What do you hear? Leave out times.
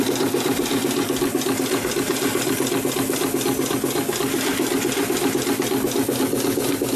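Märklin 4147/11 live-steam ship's engine running at speed, a rapid, even beat of exhaust steam with hiss over it, as it drives a dynamo.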